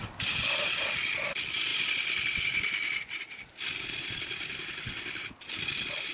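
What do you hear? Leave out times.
Turning tool cutting into wood spinning on a lathe: a high, scraping squeal that drifts in pitch, broken often by brief dips.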